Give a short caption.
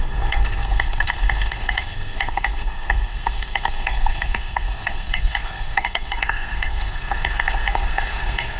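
KTM dirt bike engine running under throttle.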